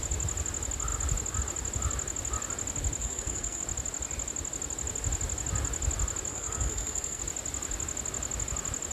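Steady high-pitched insect chorus, with a low rumble underneath and faint short chirps now and then.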